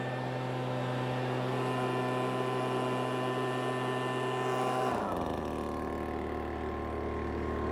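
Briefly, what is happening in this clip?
Echo PB-2620 handheld leaf blower's small two-stroke engine running steadily.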